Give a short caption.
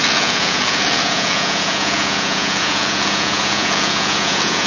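Steady running of the engine-driven hydraulic power unit that drives a compressed earth block press, a continuous mechanical hum with even noise over it.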